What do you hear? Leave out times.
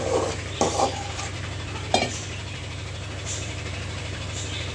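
Spoon stirring and scraping in a cooking pan of egg curry.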